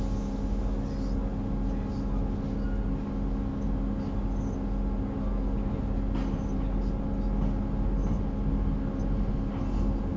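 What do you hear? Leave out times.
Class 158 diesel multiple unit heard from inside the carriage while under way.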